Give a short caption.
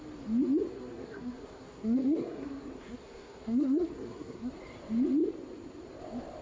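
Violaceous coucal calling.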